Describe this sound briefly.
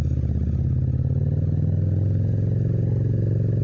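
Yamaha MT-07 (FZ-07) 689 cc parallel-twin engine and exhaust running at low road speed, the pitch rising and falling gently with small throttle changes.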